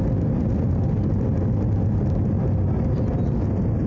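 Jet airliner's engines and rushing air heard from inside the cabin as a loud, steady, deep roar during the landing roll, with the spoilers raised on the runway.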